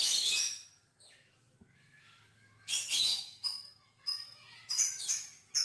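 Birds calling: two loud harsh squawks, the first right at the start and the second about three seconds in, then a run of short high chirps about twice a second from about four seconds in, over a faint steady low hum.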